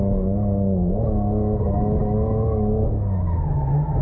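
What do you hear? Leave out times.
Nissan R31 Skyline's RB30E straight-six revving up and dropping back several times while drifting, heard muffled from inside the cabin, with tyres skidding under it.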